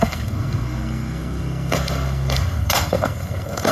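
Plastic parcel wrap and packing tape being cut with a utility knife and pulled off a small cardboard box: crinkling with several sharp clicks and crackles, the sharpest near the end.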